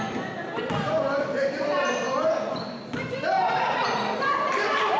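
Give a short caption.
Basketball game sounds in an echoing gym: the ball being dribbled on a hardwood court amid players' running feet. Voices of players and spectators call out throughout.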